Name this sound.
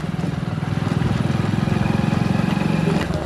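motorcycle engine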